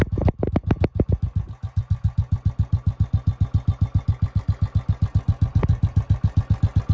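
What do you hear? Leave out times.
2014 Royal Enfield Classic 350 BS3's single-cylinder engine idling through its stock silencer, with an even, slow thump of exhaust pulses.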